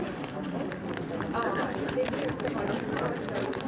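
Indistinct voices of people talking in a busy waiting hall, with scattered sharp clicks and footsteps.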